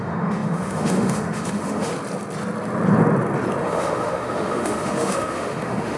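Traxxas TRX-4 RC crawler climbing over rocks and dry pine needles: the brushless motor and gear train whirring under load while the tyres crunch and scrape through the needles and twigs. A few sharp clicks come in the second half.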